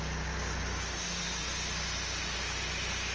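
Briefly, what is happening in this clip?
Everlast Power Plasma 60C plasma torch on a CNC table cutting steel plate: a loud, steady hissing rush of the arc with a low hum beneath.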